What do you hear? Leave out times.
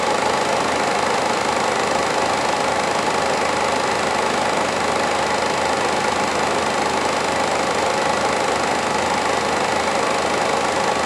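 Home-movie film projector running steadily: an even mechanical motor and film-transport sound that holds the same throughout.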